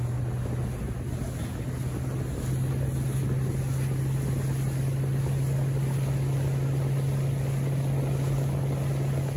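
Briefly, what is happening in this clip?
Motorboat engine running steadily at speed, a strong low drone, with wind buffeting the microphone and water rushing along the hull.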